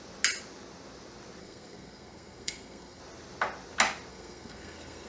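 A man puffing on a tobacco pipe: four short, sharp puffs of the lips on the stem, the last two close together.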